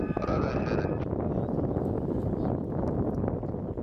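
Wind buffeting the microphone in a steady rough rumble, with the engine of the taxiing Softex V-24 light aircraft running beneath it. A brief steady high tone sounds in the first second.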